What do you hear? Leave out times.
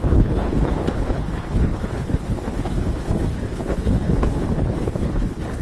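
Loud wind buffeting the microphone of a handlebar-mounted camera on a road bike riding at speed, with road noise from the tyres; it wavers in strength and eases briefly a few times.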